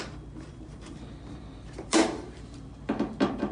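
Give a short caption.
Clicks, knocks and plastic rattling as screws are worked out with a screwdriver and a Samsung front-loader's plastic detergent dispenser unit is pulled back in its metal top frame.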